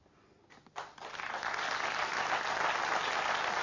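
Studio audience applauding, breaking out about a second in and quickly swelling to steady, full applause.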